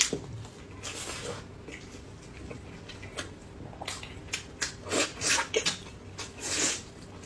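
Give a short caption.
Close-up eating sounds of a person eating a chicken leg: wet sucking, smacking and chewing as meat is pulled off the bone, in short, irregular sounds.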